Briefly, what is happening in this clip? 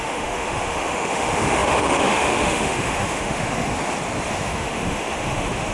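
Sea surf breaking on a rocky shoreline and washing up the sand.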